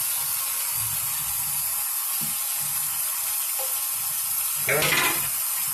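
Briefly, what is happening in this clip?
Kitchen faucet running into a sink, a steady hiss of water while hands are worked and rinsed under the stream.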